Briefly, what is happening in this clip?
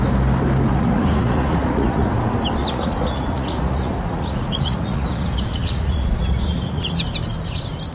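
Small songbirds chirping and twittering in short, scattered calls, over a steady low rumble.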